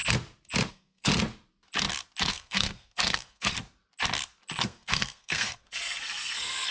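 Milwaukee Fuel brushless cordless impact hammering on a Loctited bolt at the motor end of an ARB air compressor's piston: about fourteen short trigger bursts, then one longer steady run of about a second near the end as the bolt breaks loose and spins out.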